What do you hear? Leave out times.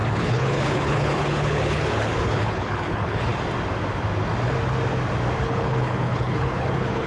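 Steady road traffic noise mixed with the low running of diesel engines.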